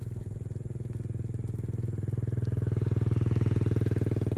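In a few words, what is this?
road traffic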